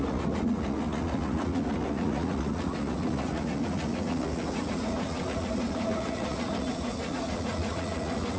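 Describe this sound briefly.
Train ride behind a 2 ft gauge steam locomotive, heard from a carriage: a steady running noise of wheels on rail with the locomotive working.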